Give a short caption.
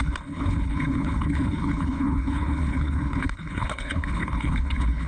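Mountain bike rolling over dirt singletrack, heard from a camera mounted on the bike: steady wind buffeting on the microphone over the rumble and rattle of tyres and frame, with a handful of sharp knocks from bumps in the trail.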